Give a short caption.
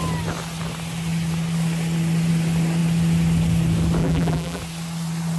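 Jet ski engine running steadily under way, with wind and water noise.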